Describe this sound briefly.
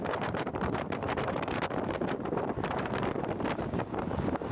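Wind buffeting the microphone over the steady road and engine noise of a car driving along, heard from inside the moving car.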